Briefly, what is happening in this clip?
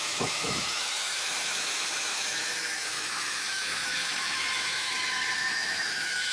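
An electric power tool running continuously under load.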